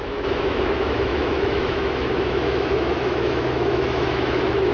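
Airbus A380-841's four Rolls-Royce Trent 970 turbofan engines running as the airliner moves past: steady jet noise with a droning tone, growing louder.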